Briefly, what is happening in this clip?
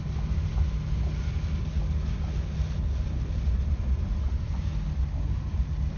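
Van Hool coach travelling at speed, heard from inside the cabin: a steady low drone of engine and road noise with a constant low hum.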